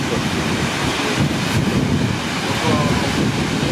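Wind buffeting the camera microphone, with the rushing wash of surf on a beach beneath it.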